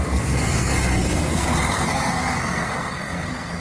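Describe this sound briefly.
DB class 641 diesel railcar pulling past close by and away, its engine running under power with a deep drone.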